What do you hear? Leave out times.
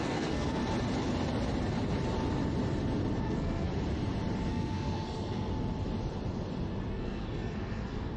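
Airbus A321neo's twin jet engines running as it rolls along the runway.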